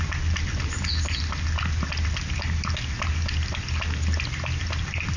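A cat lapping fish broth from a stainless steel bowl: quick, irregular wet tongue clicks, several a second, over a steady low hum.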